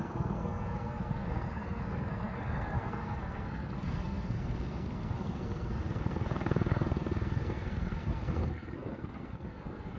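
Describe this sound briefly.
Turbine helicopters running: a steady jet-turbine whine over the dense low rumble of turning rotors, with one helicopter in the air nearby.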